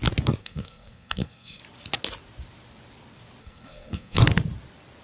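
Handling noises at a desk: papers rustling and a pen and sheets being moved, giving a run of light taps and clicks, then one sharp knock about four seconds in.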